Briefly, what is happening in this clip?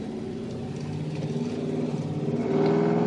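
383 cubic-inch V8 running through chrome headers and dual exhaust while the car is driven.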